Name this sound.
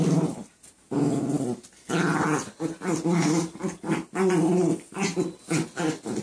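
dog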